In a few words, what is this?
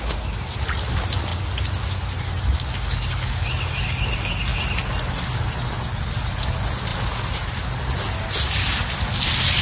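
garden hose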